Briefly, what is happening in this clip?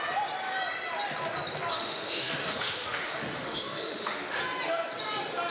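Basketball game sound: the ball bouncing on the hardwood court and players' footfalls, under continuous crowd chatter and shouting from the bleachers.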